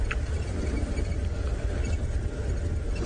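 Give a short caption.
Open safari game-drive vehicle driving slowly off-road over grass, its engine giving a steady low rumble.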